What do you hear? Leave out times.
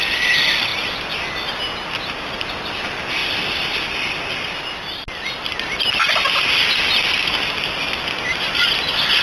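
Scattered bird calls and thin chirps.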